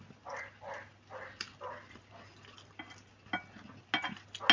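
Soft, wet chewing of a mouthful of mashed potato, then a spoon scraping and clinking against a ceramic plate in the last second or so, the clinks the loudest sounds.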